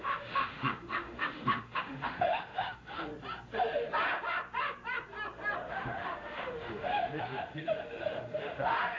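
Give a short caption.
Prolonged laughter in quick, repeated ha-ha pulses, breaking out right after a joke's punchline.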